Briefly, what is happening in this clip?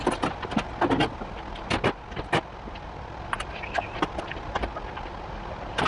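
Clinks and knocks of steel parts being handled.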